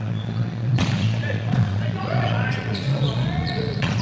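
Indoor volleyball rally in a gym hall: a sharp smack of the ball about a second in, then players calling out on court, with another ball contact near the end.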